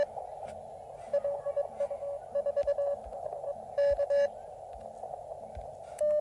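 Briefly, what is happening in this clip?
Morse code (CW) from a portable ham radio transceiver: a single mid-pitched beep keyed into dits and dahs throughout.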